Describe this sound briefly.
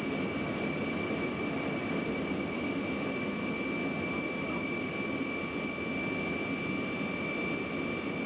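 Ilyushin Il-76's four Soloviev D-30KP turbofan engines, heard from inside the cargo-hold cabin in flight: a steady, even rushing drone with constant high-pitched whining tones over it.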